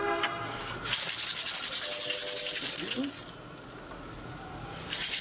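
Beaded gourd rattle shaken fast and evenly in two long runs, the first starting about a second in and the second near the end. A short voiced sound comes right at the start.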